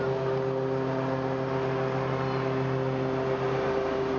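A steady, machine-like hum made of several held tones that do not change.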